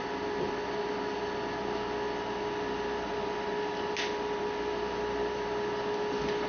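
A steady hum made of several fixed pitches, with one short sharp click about three and a half seconds in.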